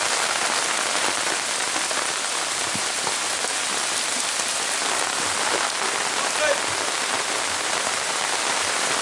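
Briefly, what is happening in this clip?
Heavy rain falling steadily, a dense even hiss, mixed with muddy floodwater running over the road.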